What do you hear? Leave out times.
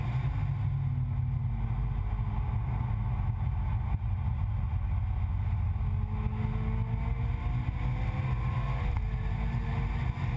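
Car engine at speed on a race track, heard from a low-mounted onboard camera: its pitch repeatedly climbs under acceleration, breaks off at gear changes and drops for corners, over a heavy low rumble of wind and road noise.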